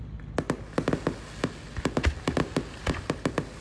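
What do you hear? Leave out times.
Aerial fireworks going off.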